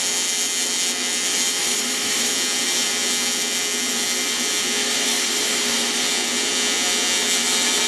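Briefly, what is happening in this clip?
AC TIG welding arc on aluminum from an AHP Alpha TIG 200X inverter welder, giving a steady, harsh buzz while the bead is laid.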